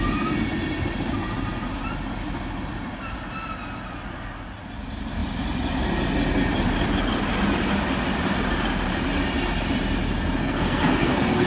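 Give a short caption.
DB Class 612 diesel multiple unit pulling out under power.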